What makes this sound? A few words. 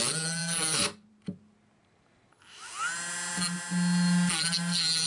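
rotary tool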